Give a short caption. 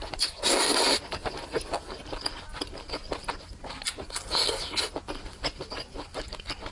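Person eating spicy soup noodles.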